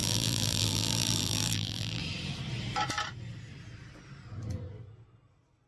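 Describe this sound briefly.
Table saw ripping a chunk of old pine 2x6.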